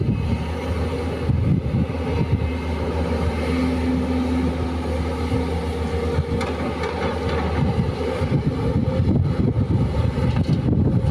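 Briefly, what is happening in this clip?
JCB crawler excavator's diesel engine working hard, a loud steady drone, with heavy rumbles of soil pouring from the bucket into a steel dump-truck bed.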